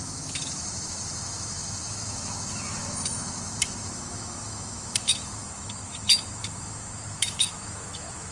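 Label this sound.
winch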